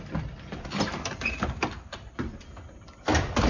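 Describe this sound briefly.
Andersen door being handled, with small clicks and knocks.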